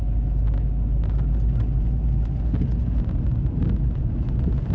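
Steady low rumble of a car's engine and tyres heard from inside the cabin while driving along a road.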